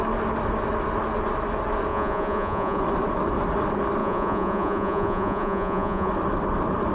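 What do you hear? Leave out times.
Riding noise from a Lyric Graffiti electric bike rolling along at speed: steady tyre-on-asphalt noise with wind on the microphone.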